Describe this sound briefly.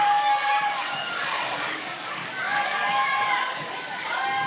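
Crowd of schoolchildren shouting and cheering in a large sports hall, many long held shouts overlapping, urging on the runners in a race.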